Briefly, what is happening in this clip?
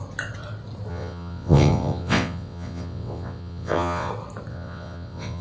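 Two people eating rice and mutton curry with their fingers off a banana leaf: chewing and fingers squishing wet rice against the leaf.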